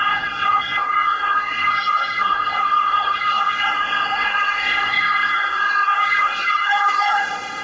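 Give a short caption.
Italian ambulance two-tone siren alternating steadily between its two pitches.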